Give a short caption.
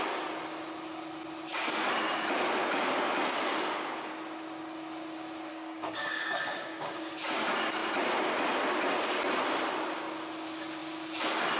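Corner bead roll forming line running in stop-and-go cycles.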